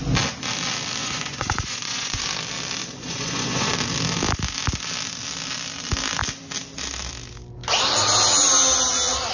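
Stick (arc) welding on steel: the arc crackles and hisses steadily, broken by a few short stops as the rod is struck again. About seven and a half seconds in, an angle grinder spins up with a loud high whine.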